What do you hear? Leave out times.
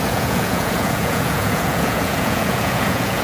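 Water pouring from a pipe onto a small water-wheel pump and splashing off the wheel.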